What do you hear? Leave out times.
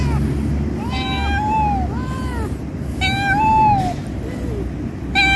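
Street cats meowing over and over: a string of short meows that rise and fall in pitch.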